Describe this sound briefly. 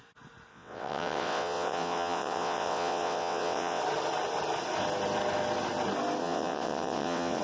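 Hobby CNC mill cutting a metal block with an end mill: the spindle and the cut make a steady machine noise, with tones that change pitch in steps as the machine moves.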